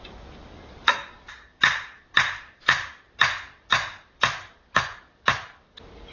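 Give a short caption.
A small hatchet chopping wood.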